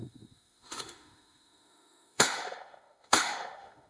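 Two Benelli shotgun shots a little under a second apart, each with a short decaying echo, fired at a pair of clay pigeons. A softer crack comes about a second in, well before them.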